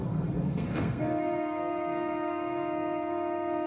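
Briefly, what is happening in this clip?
Roller coaster station dispatch signal.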